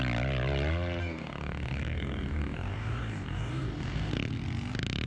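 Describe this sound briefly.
Motocross bike engines revving on a dirt track.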